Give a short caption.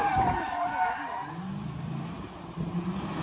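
A steady engine drone over wind noise.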